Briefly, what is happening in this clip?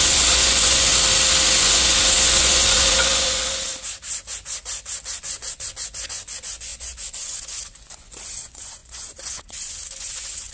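Belt grinder running with a steel cleaver blade held against the abrasive belt: a steady grinding hiss with a constant hum.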